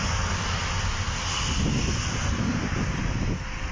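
Steady rush of wind over the microphone of a camera carried on a moving bicycle, with an uneven low buffeting.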